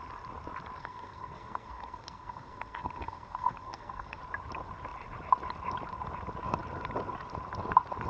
HYdrophone recording in river Sventoji.
Utenos apskritis, Lietuva, 17 July 2022